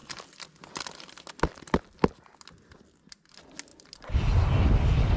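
Crunching, crackling and clicking as a cycling shoe is pulled off and handled on dry grass and twigs, with three sharp knocks about one and a half seconds in. Near the end this gives way abruptly to a loud steady rush of wind noise.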